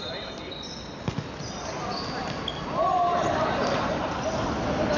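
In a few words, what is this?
whistle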